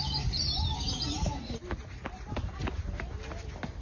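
Birds calling, a string of short repeated chirps in the first half, with scattered sharp taps and ticks through the second half.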